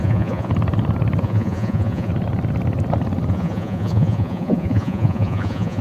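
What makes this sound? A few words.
boat engine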